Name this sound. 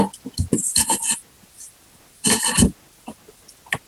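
rustling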